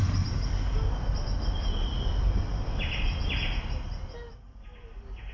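Outdoor ambience: a steady low rumble with a few birds chirping now and then. The rumble drops away briefly about four and a half seconds in.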